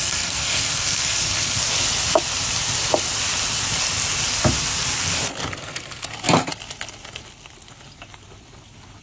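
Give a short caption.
Food sizzling loudly in a frying pan with clicks of a utensil stirring it.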